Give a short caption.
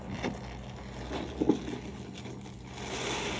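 Wet, sudsy sponge loaded with dish soap being squeezed and squished over a sink, with water dripping and splashing.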